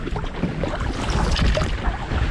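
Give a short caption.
Inflatable boat being rowed: oars dipping and splashing with irregular knocks and swishes, no motor.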